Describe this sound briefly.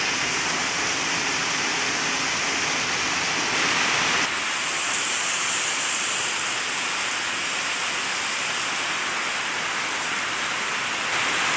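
Steady rain falling, a continuous hiss whose tone changes abruptly several times.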